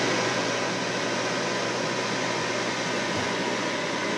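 Ninja Foodi Grill running in air-fry mode: its fan blows a steady rush of air over a low, even hum.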